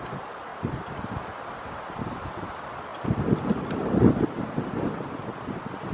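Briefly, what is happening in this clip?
Strong wind howling and buffeting the microphone, coming in uneven gusts that swell and drop several times.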